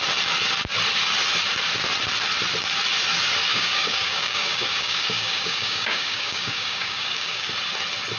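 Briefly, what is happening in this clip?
Stainless steel wok.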